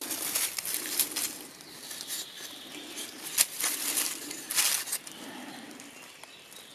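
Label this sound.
footsteps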